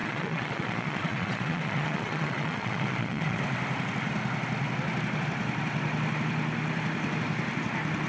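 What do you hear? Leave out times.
Honda scooter's small engine running under way, mixed with a steady rush of wind and road noise.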